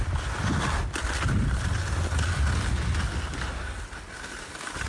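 Sliding downhill over packed snow: a steady scraping hiss, with wind rumbling on the microphone. It eases off a little about four seconds in.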